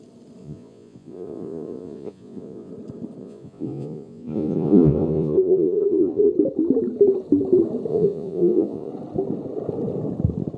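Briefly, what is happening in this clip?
Muffled underwater water noise heard through a waterproof phone case.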